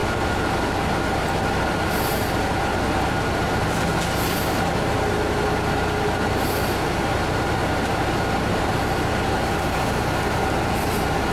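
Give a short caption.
Steady running noise inside a 2002 MCI D4000 coach bus on the move: the drone of its Detroit Diesel Series 60 engine and road noise, with a faint steady whine. A few short hisses of air come through now and then.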